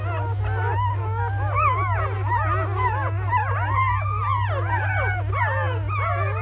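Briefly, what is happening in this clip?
A litter of newborn Labrador Retriever puppies squeaking and whimpering nonstop, many thin high cries overlapping each other. A steady low hum runs underneath.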